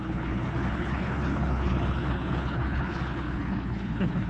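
Diesel farm tractor engines running steadily: a low, even drone with a faint steady whine over it.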